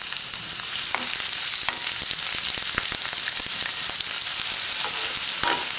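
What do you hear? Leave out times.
Chopped garlic sizzling in hot oil in a nonstick pan: a steady hiss with scattered pops, and a spatula stirring and scraping across the pan.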